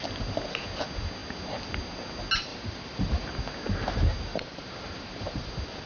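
Australian Shepherd puppy scampering and pouncing on carpet while playing with a toy football: scattered soft thumps and taps of paws and toy, with one short high squeak about two seconds in.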